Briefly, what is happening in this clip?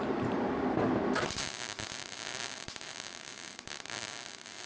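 MIG welder arc crackling and sizzling as a steel hinge is welded onto a steel pipe. There are two runs.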